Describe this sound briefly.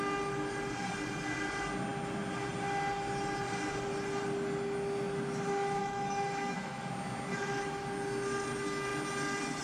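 Spindle motors of a double-head CNC router running steadily at speed, driven at 400 Hz by their inverter: one constant whine with a ladder of overtones, over a rushing machine noise.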